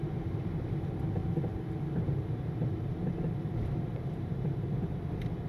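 Car driving at a steady speed: a low, even rumble of engine and tyre noise.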